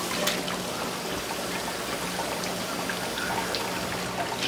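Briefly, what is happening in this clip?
Running water trickling and pouring steadily from the hoses of a seafood-stall tank, over a faint steady hum.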